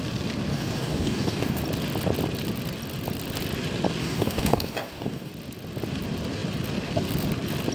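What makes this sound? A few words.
bicycle ride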